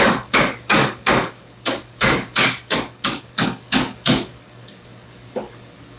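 Hammer tapping a folded sheet-metal edge flat against a table, about three sharp strikes a second, pulling the seam edge down. The strikes stop about four seconds in, followed by one faint tap.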